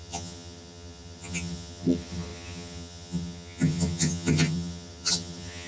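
Computer keyboard keystrokes: scattered single clicks, then a quick run of them about three to four seconds in.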